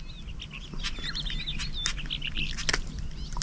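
Wild birds chirping and warbling with short wavy high calls in the middle, over a low steady background, with a couple of sharp clicks.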